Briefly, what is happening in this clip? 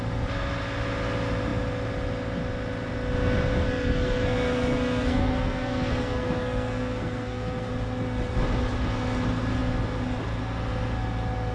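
Bobcat T66 compact track loader's diesel engine running steadily while it carries a load.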